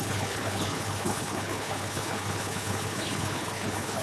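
Steady background hum and hiss, with two faint, brief high chirps, one about a second in and one near the end.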